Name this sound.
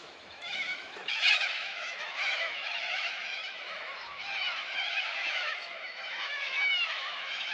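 birds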